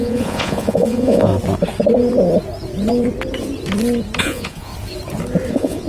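Domestic pigeons cooing repeatedly in the loft, a run of low coos that rise and fall, with a few sharp clicks among them.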